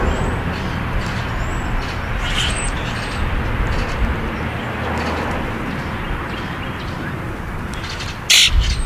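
Grackles at a seed patch: several faint, brief, high chirps over a steady low background rumble, and one short, loud, harsh rasp near the end that stands out as the loudest sound.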